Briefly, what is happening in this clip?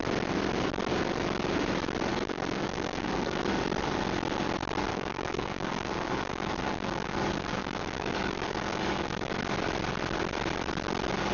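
Hughes 300 helicopter in flight, heard from inside its cockpit: the steady drone of the piston engine and rotor, with a low hum under broad cabin noise that does not change.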